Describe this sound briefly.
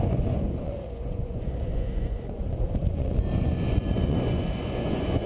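Airflow buffeting the camera microphone of a paraglider in flight: a loud, steady low rush.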